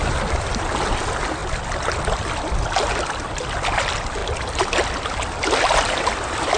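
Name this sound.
water lapping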